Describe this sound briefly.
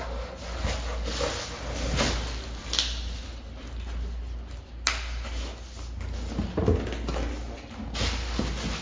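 Plastic air-cushion packaging and cardboard rustling and crinkling as boxes are handled and pulled out of a shipping carton, with occasional light knocks.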